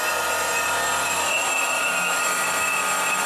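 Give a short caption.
Steady whine of the electric-motor-driven hydraulic pumps of 1/12-scale RC hydraulic excavators running under load as their booms and buckets are worked.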